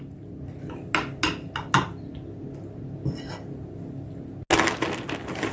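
Light clicks and taps of kitchenware, a bowl and utensils knocking against dishes, while egg mixture is poured over vegetables in a glass baking dish. About four and a half seconds in, a sudden burst of hissy noise begins and lasts about a second and a half.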